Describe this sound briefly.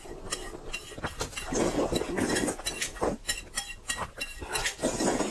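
A person slurping a large mouthful of spicy instant noodles in about four long, noisy sucking pulls, with short wet clicks and smacks between them.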